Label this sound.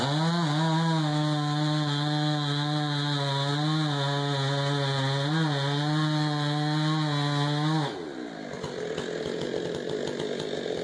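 chainsaw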